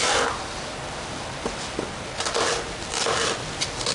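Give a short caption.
Kitchen knife chopping a red onion on a white plastic cutting board.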